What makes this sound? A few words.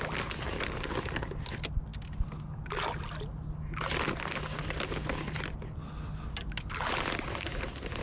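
bait splashing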